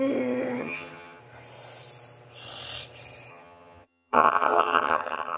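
A person voicing creature sounds for toy figures: a long, wavering vocal call at the start, breathy hissing noises around the middle, and a second loud vocal call about four seconds in that trails off.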